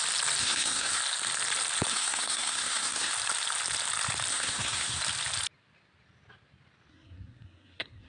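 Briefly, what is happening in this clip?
Snakehead murrel fish steaks sizzling in oil on a wide flat pan.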